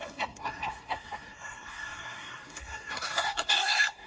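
A rooster crows once, about two and a half seconds in, a wavering call lasting about a second, with lighter clucking before it.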